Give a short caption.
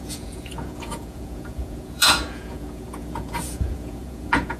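Plastic push-pins of a CPU cooler being pressed and worked into the motherboard: scattered clicks, snaps and knocks.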